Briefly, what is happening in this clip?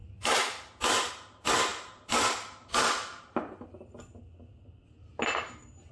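Hammer blows driving a ball joint into a UTV's aftermarket A-arm.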